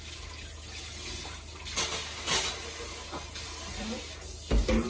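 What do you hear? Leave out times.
Water running steadily, with occasional knocks and clinks of dishes and utensils.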